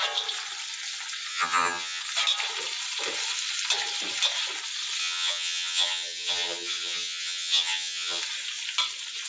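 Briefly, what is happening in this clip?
Minced ginger and garlic sizzling in hot oil in a wok, with a steady hiss and a spatula scraping and clicking against the wok as it stirs.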